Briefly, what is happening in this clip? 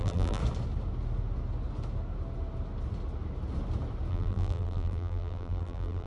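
Volvo B5TL double-decker bus on the move, heard from the upper deck: its four-cylinder diesel engine and the road make a steady low rumble.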